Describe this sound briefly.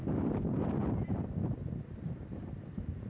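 Wind buffeting the camcorder microphone.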